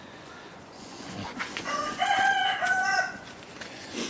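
A rooster crowing once, about two seconds in: a few short notes, then a long held note.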